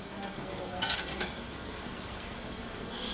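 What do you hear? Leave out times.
Metal ladle clinking and scraping against stainless-steel serving plates and pots as dal is ladled out: irregular clinks.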